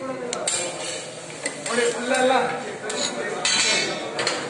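Metal spatula and serving utensils clinking and scraping against a dosa griddle and steel serving pots, with a few sharp metallic clanks.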